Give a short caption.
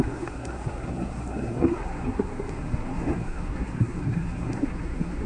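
Muffled underwater sound picked up by a submerged GoPro Hero5 Black: a steady low rumble of moving water with scattered clicks and knocks.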